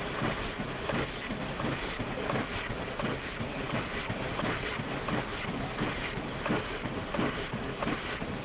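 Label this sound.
steam locomotive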